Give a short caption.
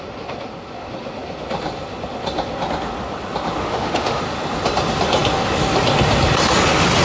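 JR Shikoku Shiokaze limited express.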